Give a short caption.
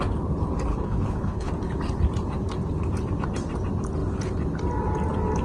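Pets chewing and crunching fried chicken, a scatter of small crunches and clicks over a low steady hum.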